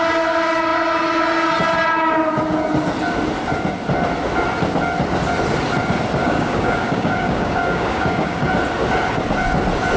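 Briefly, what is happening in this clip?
Keihan electric commuter trains passing through a station.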